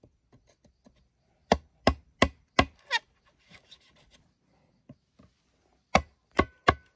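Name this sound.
bamboo chopping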